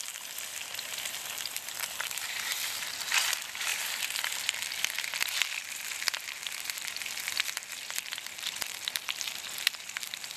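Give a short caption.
Chicken thighs frying in hot oil in a pan over a campfire: a steady sizzling hiss with many small pops and spits.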